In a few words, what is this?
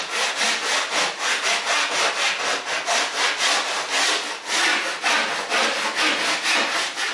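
kerfing plane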